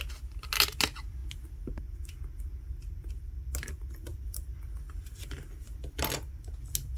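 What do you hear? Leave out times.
Hands handling a Samsung Galaxy S20 replacement screen assembly: scattered light clicks, taps and crinkles of plastic film and flex cables.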